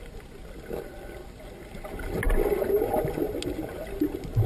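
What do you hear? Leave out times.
Muffled underwater water movement heard through a sealed GoPro dive housing: uneven sloshing and gurgling surges as the camera is swept through the water.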